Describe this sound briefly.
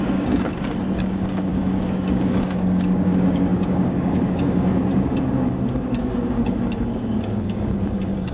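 In-cab road noise of a Ford F350 with a 7.3 Powerstroke diesel on Mickey Thompson Deegan 38 mud-terrain tires while driving: a steady low hum from the tires and the engine's drone.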